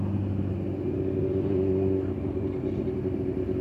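Motorcycle engine running at steady revs while riding, with wind and road noise; the pitch shifts slightly about two seconds in.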